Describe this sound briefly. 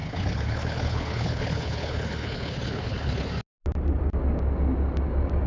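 Electric motors and plastic gearboxes of wired-remote toy excavators whining steadily as the arms work.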